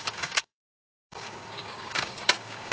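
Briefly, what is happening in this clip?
Plastic laptop case and screen assembly being handled, closed and turned over: scattered clicks, taps and light rattles, broken by two short silences.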